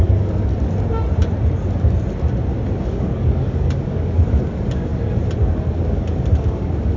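Steady low din of a busy exhibition hall: a constant rumble of crowd and venue noise, with a few sharp clicks scattered through.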